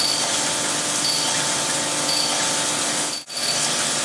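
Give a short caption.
Sunnen CV616 cylinder honing machine running steadily as its diamond hone works a Nikasil-plated motorcycle cylinder.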